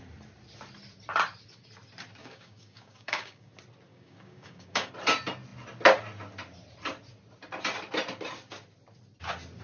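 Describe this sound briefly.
Irregular metallic clinks and knocks of metal parts and tools being handled.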